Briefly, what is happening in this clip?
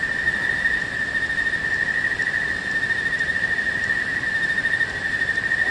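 A steady, unbroken high-pitched insect trill with a fast fine pulse, joined by a few faint short chirps.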